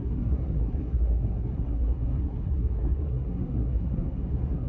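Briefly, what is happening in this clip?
Steady low rumble heard inside a Renault Kwid's cabin while driving: tyre and engine noise on a wet road.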